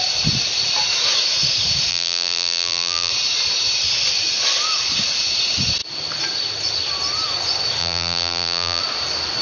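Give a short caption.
Steady woodland ambience: an even high hiss with a constant high-pitched drone.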